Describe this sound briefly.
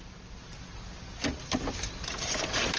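Hands working the steering column of a 1996 Chevrolet Suburban: scattered clicks and plastic rattles as the column gear selector is pulled down and the upper plastic shroud is worked off.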